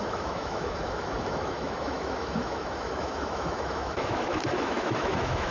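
Shallow river water running over a rocky bed: a steady rush, with a short sharp click about four and a half seconds in.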